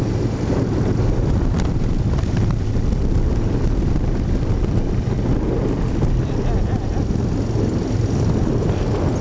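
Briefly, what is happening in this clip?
Quad bike (ATV) engine running steadily under way, a constant low hum that holds its pitch throughout.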